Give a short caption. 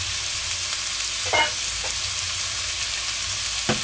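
Diced carrot, celery and onion sizzling in hot olive oil in an enamelled cast-iron pot.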